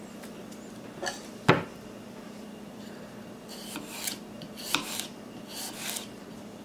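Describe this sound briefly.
Kitchen knife dicing red potatoes on a wooden cutting board.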